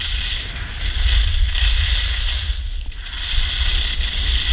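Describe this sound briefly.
Wind rumbling on the camera microphone while skiing downhill, with the skis hissing and scraping over the snow in surges that rise and fall with the turns.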